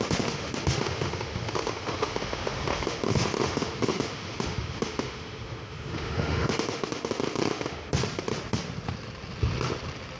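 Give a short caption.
Aerial fireworks display: a dense, continuous barrage of sharp shell bursts and crackling.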